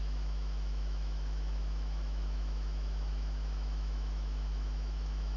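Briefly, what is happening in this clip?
Steady electrical mains hum with hiss: a strong low drone with fainter overtones above it, unchanging throughout.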